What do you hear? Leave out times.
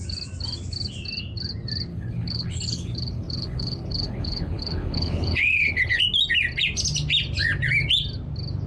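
Orange-headed thrush singing.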